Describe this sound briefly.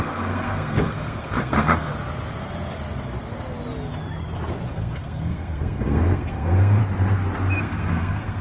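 Rayton Fissore Magnum 4x4's engine revving up and dropping back again and again as it crawls over dirt mounds off-road.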